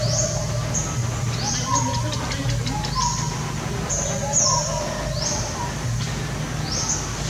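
Forest ambience: short, high-pitched chirps that each rise sharply, repeated about once a second, over a steady low background hum, with a few brief lower notes and a quick patter of faint clicks near the middle.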